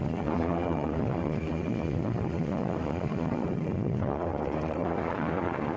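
Steady wind rush over the microphone and road noise from a vehicle moving along a road.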